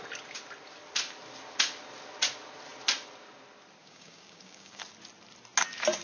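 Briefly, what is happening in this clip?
Water sloshing around pasta in a stainless steel strainer, with a few sharp metal clinks.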